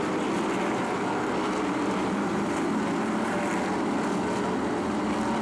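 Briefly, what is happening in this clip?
Several modified race cars' engines running hard around an oval track, blending into one continuous loud drone with no letup.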